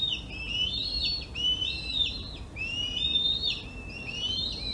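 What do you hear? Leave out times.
Two red kite chicks calling for food.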